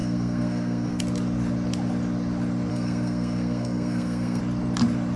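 A few faint clicks of small pebbles being set by hand into a plastic cup around a plant stem, over a steady low hum.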